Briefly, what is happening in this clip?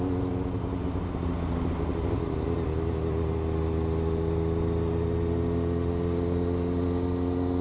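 Sport motorcycle engine running under way, heard from the rider's position, over a dense rush of noise.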